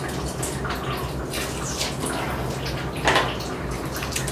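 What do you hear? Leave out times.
Wet squelching of flushing solution in a dog's ear canal as the base of the ear is massaged vigorously to loosen black wax.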